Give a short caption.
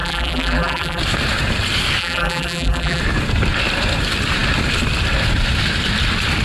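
Mountain bike riding down a leaf-covered dirt trail: steady tyre noise through the leaves, with frequent small knocks and rattles from the bike over rough ground, and wind on the microphone.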